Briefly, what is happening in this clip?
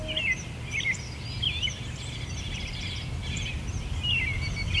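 Several songbirds chirping and warbling over a steady low rumble of outdoor background noise.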